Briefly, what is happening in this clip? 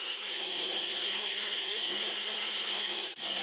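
Electric woodworking power tool running steadily while cutting wood, with a constant whine over a hiss.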